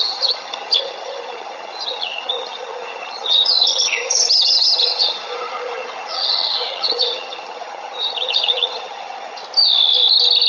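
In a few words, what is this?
bird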